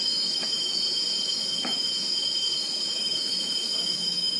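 Steady, high-pitched trilling of insects, like crickets, with two faint taps about half a second and two seconds in as cassava dough is pressed into patties by hand.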